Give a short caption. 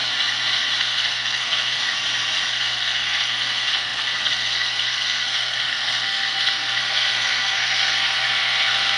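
Model WDG-4 diesel locomotive with a sound decoder running along the track: a steady diesel engine sound from its small onboard speaker, mixed with the whir of the model's motor and wheels.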